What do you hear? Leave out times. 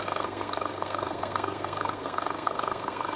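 Food processor motor running steadily, churning pumpkin kibbeh dough.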